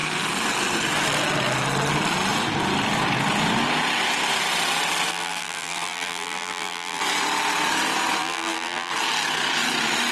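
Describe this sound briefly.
Engines of several demolition derby cars running and revving at once, each rising and falling in pitch.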